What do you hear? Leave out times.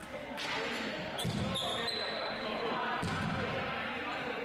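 Players' voices and calls echoing in a large sports hall, with balls bouncing on the court floor and several sharp thuds.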